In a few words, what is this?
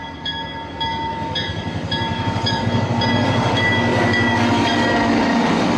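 locomotive bell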